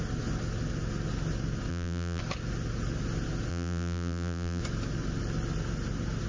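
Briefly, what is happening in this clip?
An engine running steadily at an even speed.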